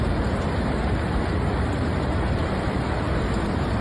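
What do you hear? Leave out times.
Rushing muddy floodwater, a steady dense rush of water.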